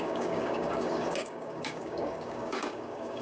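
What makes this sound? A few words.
pouring liquid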